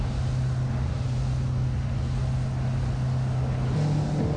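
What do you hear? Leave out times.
A motorboat's engine running steadily at speed, with rushing wind and water.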